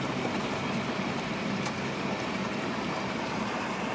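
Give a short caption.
Steady road noise of a moving vehicle heard from inside the cabin.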